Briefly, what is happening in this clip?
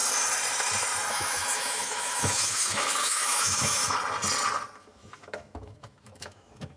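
Pur Steam handheld steamer jetting steam through its angle nozzle in a steady hiss, melting the ice around a refrigerator's evaporator defrost drain.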